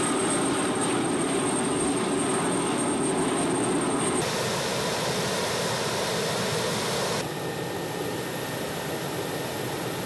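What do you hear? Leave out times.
F-16 Fighting Falcon jet engines running on the ground, a loud steady rush with a high whine, kept turning while the jets are serviced in a hot pit. The tone and level shift abruptly several times as the shots change.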